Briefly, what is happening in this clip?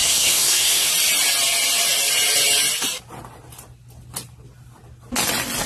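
Metal parts and bicycle chain clicking and clinking on a steel bench.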